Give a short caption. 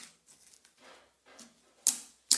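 Thick green slime pressed and poked by fingers, giving a series of short sharp pops and clicks with soft squelching between.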